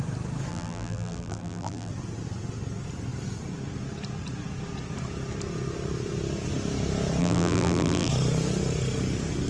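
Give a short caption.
Engine hum of passing motor vehicles.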